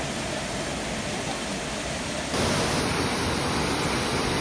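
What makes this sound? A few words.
waterfall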